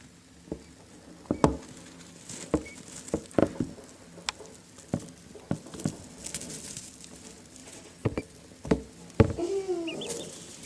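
Quail chicks moving on wood shavings: irregular sharp taps and rustles of pecking and scratching, with a few short peeping calls about nine and a half seconds in and again near the end.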